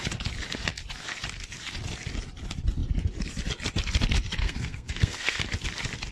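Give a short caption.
Disposable-gloved hands rubbing and rustling fast and hard close to a microphone: a continuous rubbing noise full of sharp crackles and clicks.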